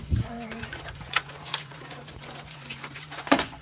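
A few sharp knocks and scuffs from people moving about in a small wooden shed, the loudest about three and a half seconds in, over a steady low hum.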